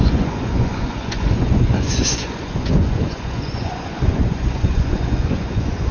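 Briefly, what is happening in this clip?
Wind buffeting the camera's microphone, a gusty low rumble.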